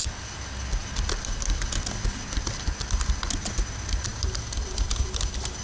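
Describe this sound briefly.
Computer keyboard typing: irregular key clicks as a short line of text is typed.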